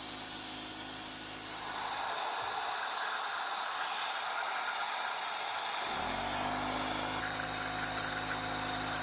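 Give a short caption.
AirLift venturi vacuum filler hissing steadily as compressed air blows through it, drawing a vacuum on the cooling system.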